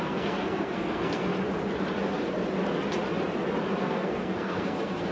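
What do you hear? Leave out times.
Strong wind over a choppy sea: a steady rushing noise with a low hum underneath.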